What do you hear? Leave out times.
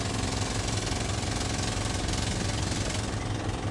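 Fishing boat's engine running at a steady speed, a constant low hum with no change in pace.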